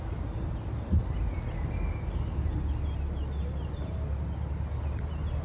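Outdoor ambience: small birds chirping, a few short high calls at a time, over a steady low rumble. A brief knock comes about a second in.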